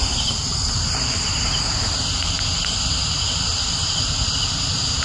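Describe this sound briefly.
Steady high-pitched insect chorus, crickets shrilling.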